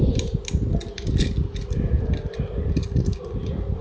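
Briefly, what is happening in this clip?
Light, irregular clicks and rubbing as fingers grip and turn a Tomica die-cast toy car, a Toyota Passo, close to the microphone, over a faint steady hum.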